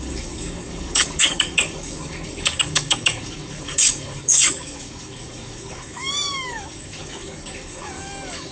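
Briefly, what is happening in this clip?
Kitten mewing.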